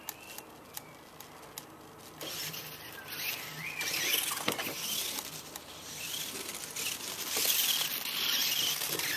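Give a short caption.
Mini-Z 4WD RC car driving over stone paving slabs: its small electric drivetrain whirring and the NinjaFlex spiked tyres scrabbling on the stone, with scattered clicks and knocks. It swells and fades several times as the car comes near and goes away.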